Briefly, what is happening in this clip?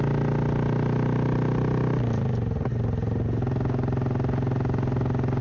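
Honda Monkey 125's single-cylinder four-stroke running through an Aodonly Racing high-mount aftermarket exhaust, heard close to the silencer while riding.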